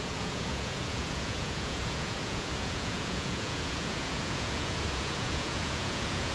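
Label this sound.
waterfall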